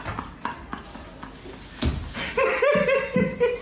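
People laughing: a quiet stretch, a single knock about halfway, then a high-pitched laugh in short wavering pulses.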